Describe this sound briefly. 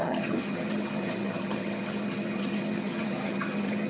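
Corgi chewing and mouthing a chew it is guarding from the other dog: faint clicks and wet mouth sounds.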